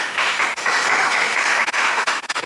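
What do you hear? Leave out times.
Audience applause.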